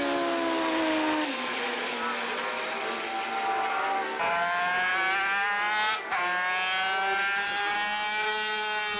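Racing sidecar outfits' engines running at high revs as they go past on the circuit, the pitch sliding down and then climbing again as they accelerate. The sound breaks off abruptly for a moment about five and a half seconds in and again near the end.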